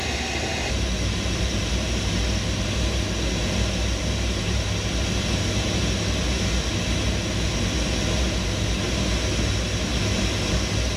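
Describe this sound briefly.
Steady drone of a jet aircraft in flight, a dense rushing noise with a low rumble.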